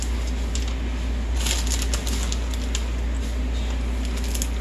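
Shredded carrots being broken up by hand and dropped into a frying pan of peas: light, scattered ticks and rustles, a small flurry of them about one and a half seconds in, over a steady low hum.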